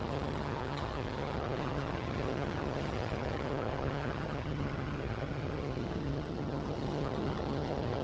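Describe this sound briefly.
Rough surf breaking and washing over a rocky shore: a steady rush of white water that swells and eases. Wind buffets the microphone throughout.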